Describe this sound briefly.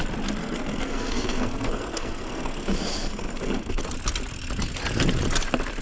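Mountain bike being ridden on a trail: a continuous rushing tyre noise with many small knocks and rattles.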